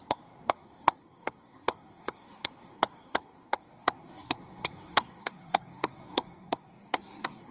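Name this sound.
hand clapping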